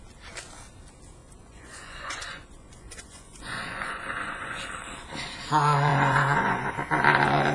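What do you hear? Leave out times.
Biting into and chewing the crispy batter crust of a deep-fried wooden log: faint crunching and tearing.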